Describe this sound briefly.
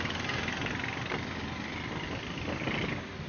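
Motorcycle engine and road traffic noise while riding in city traffic, steady and loud.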